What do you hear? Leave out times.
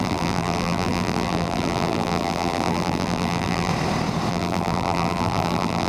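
KTM 690 Duke's single-cylinder engine pulling steadily uphill at a constant road speed, its note rising and dipping only slightly with the throttle.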